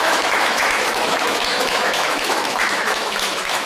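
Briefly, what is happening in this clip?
Audience applauding.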